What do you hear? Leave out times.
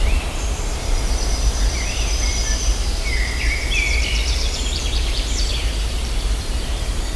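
Several songbirds singing at once in short, overlapping phrases, a dawn chorus, over a steady low hum.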